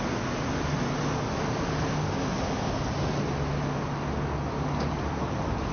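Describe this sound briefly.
City road traffic: cars and other vehicles passing on a street, a steady rush of tyres and engines.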